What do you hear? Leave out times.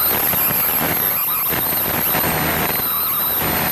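Cessna 172's piston engine and propeller droning steadily, with rushing airflow noise over it.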